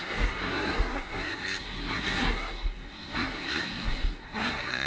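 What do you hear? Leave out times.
Motocross bike engine revving up and down over and over as the bike accelerates and backs off through the jumps and turns, heard from the rider's helmet, with a steady rushing hiss over it.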